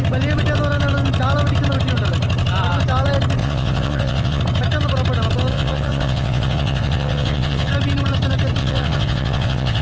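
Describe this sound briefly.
A motorboat's engine running steadily at constant speed, with people's voices talking over it.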